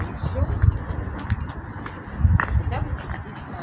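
Footsteps of a person walking on paving stones, heard as faint scattered clicks over a low rumble of handling noise from a phone held while walking.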